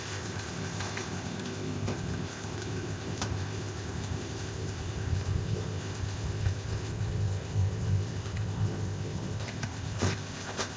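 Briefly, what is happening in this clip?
ZiU-682G trolleybus under way: the traction motor's whine rises as it gathers speed and later falls as it slows, over a steady running rumble.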